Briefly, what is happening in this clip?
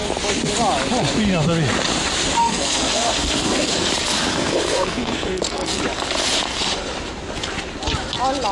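Indistinct chatter of several people, with the hiss and scrape of cross-country skis on snow and scattered sharp clicks.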